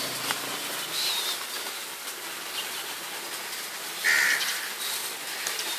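A bird calls once, briefly, about four seconds in, over faint outdoor background, with a fainter high chirp a little over half a second in.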